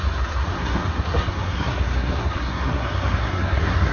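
Vintage railway passenger coaches rolling past at close range, their wheels rumbling steadily on the rails. The sound grows a little louder near the end as a diesel locomotive at the rear of the train comes by.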